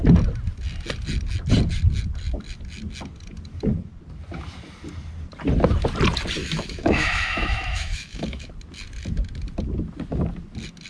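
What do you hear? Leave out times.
Shimano Ocea Jigger conventional reel cranked hard against a heavy fish on a deeply bent jigging rod, under irregular surges of wind buffeting the microphone and water moving against the kayak, with short clicks and a few brief bursts of hiss.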